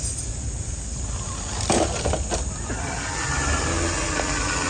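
Low, steady rumble of a panel truck's running engine, with one sharp knock about two seconds in and two fainter clicks just after.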